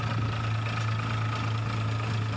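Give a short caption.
Tractor-driven threshing machine running steadily while it threshes cumin, a deep even hum with a faint steady higher whine above it.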